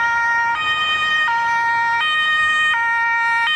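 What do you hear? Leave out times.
German two-tone emergency siren on an approaching ambulance, switching back and forth between a high and a low pitch.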